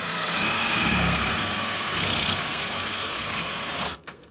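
Remax cordless drill running as it bores a hole into a wall for a wall plug, its motor whine rising slightly about half a second in. It stops briefly near the end, then starts again.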